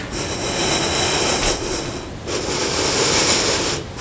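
A person's slow breathing close to a clip-on microphone: two long breaths of about two seconds each, with a short pause between them.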